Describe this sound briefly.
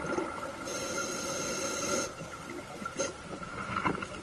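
A scuba diver breathing through a regulator underwater.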